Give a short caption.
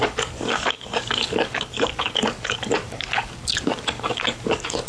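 Close-miked eating.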